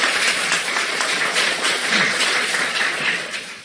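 Audience applauding: dense clapping from many hands that dies away near the end.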